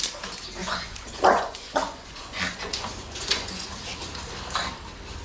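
A dog gives two short barks in quick succession about one and a half seconds in, among scattered metallic clinks of wire cage doors being handled.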